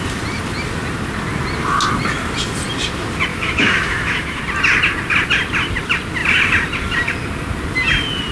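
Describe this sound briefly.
A flock of crows cawing over and over, harsh calls overlapping one another.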